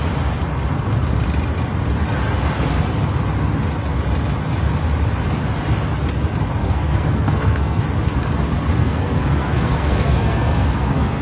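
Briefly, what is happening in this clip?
Steady low rumble of a car's engine and tyres heard from inside the cabin of a moving police car.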